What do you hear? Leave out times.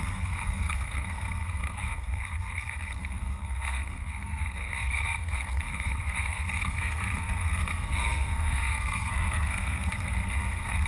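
Carl Goldberg Electra RC sailplane's electric motor and propeller whining steadily.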